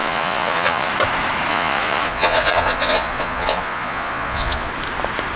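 Stones knocking against each other and against a metal pot as they are set into it: a handful of separate sharp knocks, the sharpest about a second in, over a steady hiss.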